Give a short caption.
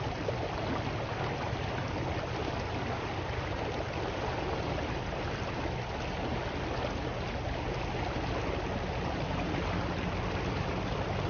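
Shallow rocky river rushing steadily over stones and small rapids.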